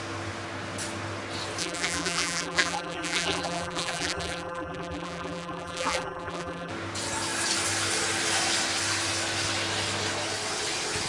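Water being poured from a plastic container into a steel pot of rice, splashing in short spells. About halfway through it turns into a louder, steady rush of running water. A steady low hum runs underneath.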